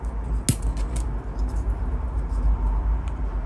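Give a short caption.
Sprue cutters snipping plastic model-kit parts off the sprue: a handful of sharp, irregular snaps.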